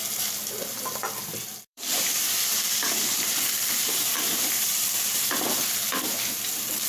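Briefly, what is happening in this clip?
Brinjal strips sizzling as they fry in hot mustard oil in a kadai, with short knocks and scrapes of a spatula against the pan as the pieces are turned.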